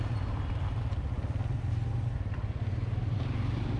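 Steady engine drone and road noise from a moving vehicle, running evenly without change.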